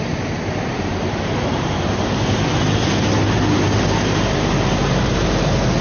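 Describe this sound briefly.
Motor vehicle engine noise.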